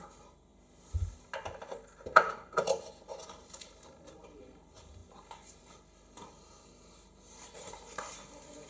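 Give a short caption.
Hard plastic knocks and clicks from the salt reservoir of an Indesit DIE 2B19 dishwasher being handled in its stainless-steel tub: the salt funnel lifted out and the reservoir cap screwed shut.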